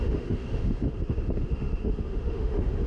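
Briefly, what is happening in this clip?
In-car sound of a Mazda MX-5 race car at full racing pace. The four-cylinder engine note climbs in pitch again and again through the gears, over heavy wind and road buffeting.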